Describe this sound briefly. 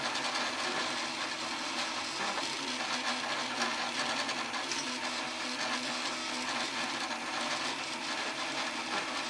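3D printer running a print: its stepper motors whirr in shifting tones as the axes move, over a steady whir of cooling fans.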